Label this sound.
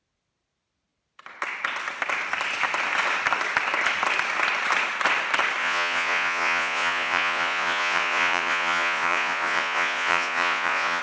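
applause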